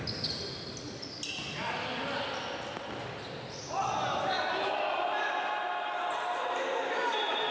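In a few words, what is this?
futsal game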